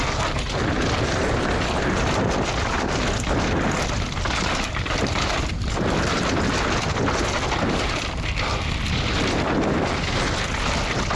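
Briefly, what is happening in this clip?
Wind rumbling on an action camera's microphone over the roar of mountain-bike tyres on a dirt trail at speed, with knocks and rattles from the bumps.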